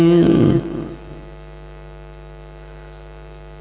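A man's long held chanted note of Quran recitation breaks off about half a second in and dies away in reverberation, leaving a faint steady electrical mains hum through the microphone's sound system.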